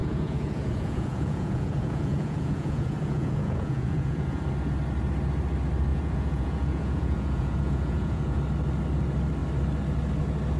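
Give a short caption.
Single-engine light aircraft's engine and propeller drone, loud and steady, heard from inside the cabin.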